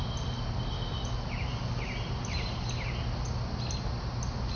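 Outdoor garden ambience: birds calling, with a short high chirp repeating about twice a second and a few quick sweeping calls near the middle, over a low steady hum.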